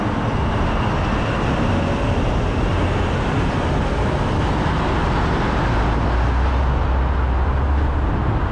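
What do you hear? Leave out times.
Car driving on a road: steady tyre and engine noise with a low rumble.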